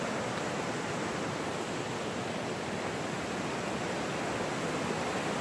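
Steady rushing of a mountain river tumbling over rocks and boulders, an even, unbroken hiss.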